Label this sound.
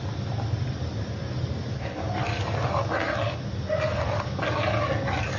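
dog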